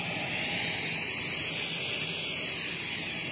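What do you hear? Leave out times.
Aircraft turbine running steadily close by: a loud, continuous rush with a thin high-pitched whine over it.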